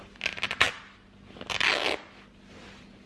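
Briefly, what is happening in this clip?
Denim jeans hem torn by hand along a cut notch, in about five short ripping bursts with small crackles of tearing threads between them.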